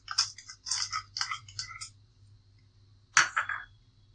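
Chopped onion tipped from a small bowl onto dry crushed Maggi noodles in a mixing bowl: a run of irregular crisp crackles and taps for about two and a half seconds, then a single knock about three seconds in.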